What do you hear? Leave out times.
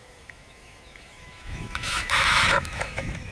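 Distant RC model airplane motor whining faintly overhead, its pitch slowly rising and falling as the plane flies around.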